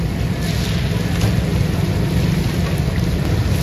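Fish deep-frying in hot oil: a steady sizzle over a low, steady rumble.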